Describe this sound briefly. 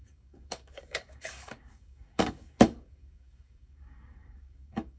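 Sharp plastic clicks and knocks as a stamp ink pad's case is opened and a clear acrylic stamp block is handled and pressed onto the pad.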